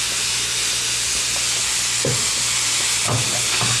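Cooking oil heating in an aluminium wok over a gas burner: a steady, soft sizzling hiss, with a few light knocks about two and three seconds in.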